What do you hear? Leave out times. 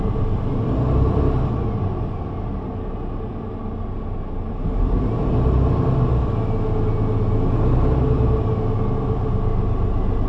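Mercedes-Benz Citaro (C2) G articulated bus under way: engine and drivetrain drone with a steady whine and deep road rumble.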